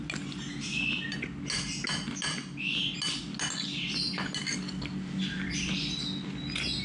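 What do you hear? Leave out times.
Birds chirping in short repeated calls, mixed with frequent clinks of metal utensils against dishes, over a steady low hum.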